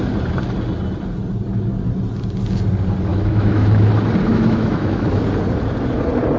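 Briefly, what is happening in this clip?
Automatic car wash heard from inside the car's cabin during the foam stage.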